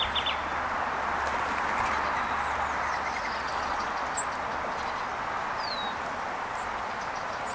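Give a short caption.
Wild songbirds calling over a steady rushing background.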